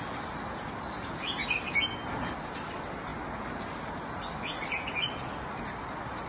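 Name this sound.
bird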